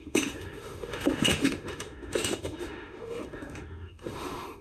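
Handling noises of an inflator hose being fitted to a paddle board's valve: a few light clicks and knocks, the sharpest about a second in, with faint rustling.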